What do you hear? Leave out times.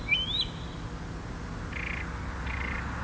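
Small songbirds singing: a string of short rising chirps.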